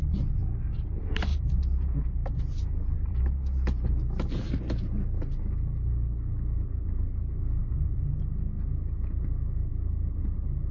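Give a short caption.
4x4 off-roader's engine running at crawling speed, heard from inside the cab as the vehicle creeps over a rocky trail.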